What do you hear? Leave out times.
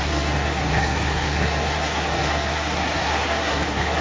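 Diesel engine of a compact tracked loader running steadily as the machine moves a cut tree limb.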